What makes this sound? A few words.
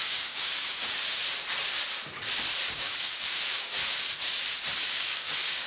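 hand sanding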